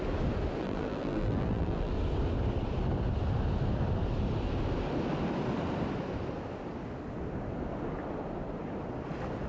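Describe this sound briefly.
Surf washing on the shore with wind buffeting the microphone, a steady rushing noise with gusty low rumble.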